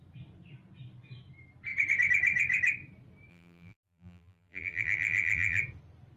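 Yellow-vented bulbul (trucukan) calling: a few soft short notes, then two loud phrases of rapid repeated notes, each about a second long, the second starting a little after four seconds in. The recording is presented as a female's call to males, used as a lure.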